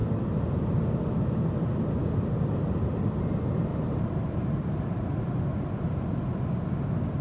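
Steady low rumble and hiss of a Boeing 777-200ER's passenger cabin, the even background noise of the airliner's engines and air systems.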